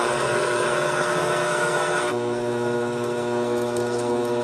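Small benchtop metal lathe running steadily while a drill bit in the tailstock chuck drills into the spinning metal bar: a steady motor hum and whine. The pitch pattern changes abruptly a little over two seconds in.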